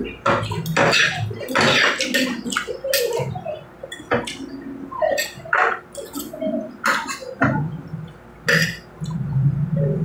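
Metal fork and spoon tapping and scraping on a ceramic plate, in irregular sharp clinks.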